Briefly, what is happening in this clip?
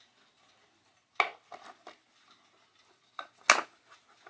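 Plastic folding case of a quartz travel alarm clock being handled and pulled apart.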